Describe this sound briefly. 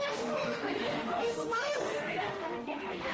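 Crowd chatter: many people talking at once, steady overlapping voices with no single speaker standing out.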